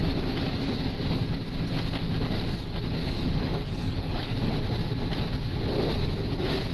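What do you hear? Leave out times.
Diesel railcar running at speed, heard from inside the car: a steady engine drone over a constant rush of wheel, rail and wind noise.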